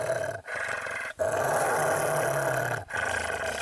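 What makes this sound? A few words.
wolf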